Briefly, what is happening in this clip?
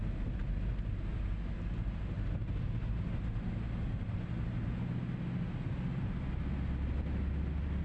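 Engine and road noise heard from inside a moving vehicle's cabin.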